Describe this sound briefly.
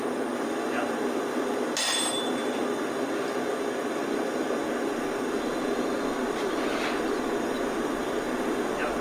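Steady roar of a propane gas forge burning.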